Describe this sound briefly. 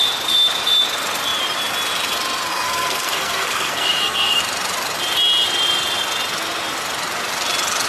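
Steady hum of distant city traffic.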